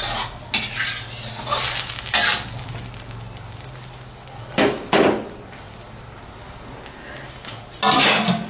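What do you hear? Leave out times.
Metal spatula stirring and scraping in a stainless steel wok while spice paste and carrots sizzle in the oil, in irregular strokes.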